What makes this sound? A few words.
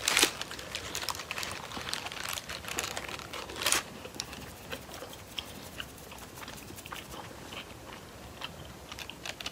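paper wrapper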